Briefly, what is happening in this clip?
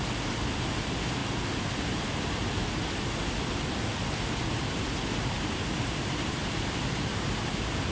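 Waterfall in spate after heavy rain: a loud, steady rush of falling water with no let-up.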